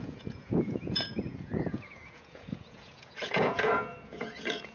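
Metal clanks and scraping as a steel drum axle is worked through a cable drum's hub and a collar is fitted onto it by hand. There is a ringing clink about a second in, and a louder grating, squeaky scrape a little past halfway.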